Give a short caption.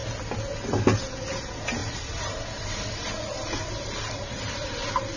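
Wooden spatula stirring and scraping a thick, crumbly chana-dal-and-sugar-syrup mixture in a non-stick kadai, with a few light knocks against the pan, over a faint steady sizzle from the pan on the flame.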